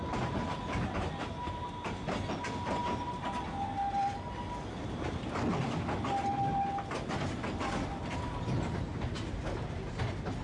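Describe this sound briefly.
Narrow-gauge forest railway train running, its wheels clicking and clattering over the track, with a thin high tone that comes and goes several times.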